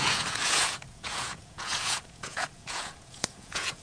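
Crumpled baking paper crinkling and rustling as a hand presses herbs onto a raw venison joint wrapped in it: one long crinkle at first, then several shorter ones, with a sharp click about three seconds in.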